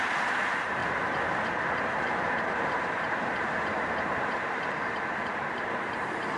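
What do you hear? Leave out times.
Loud, even road and wind rush from a car moving at speed.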